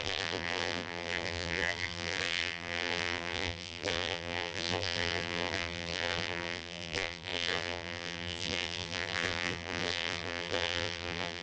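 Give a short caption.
Blocks of dyed gym chalk crushed and crumbled between the fingers into loose chalk powder: a dense, irregular run of dry crunching and crackling.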